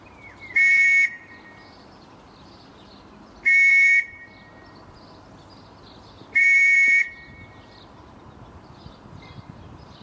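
A whistle blown in three short, shrill blasts a few seconds apart, each a steady tone about half a second long: the signal marking the moment the troops went over the top at the start of the Battle of the Somme.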